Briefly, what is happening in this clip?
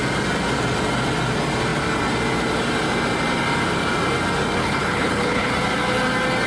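Electric train running past at close range.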